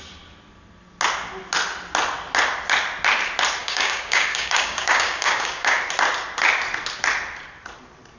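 A single pair of hands clapping in an even rhythm, about two and a half claps a second, each with a short echo. The claps start sharply about one and a half seconds in and stop about seven and a half seconds in.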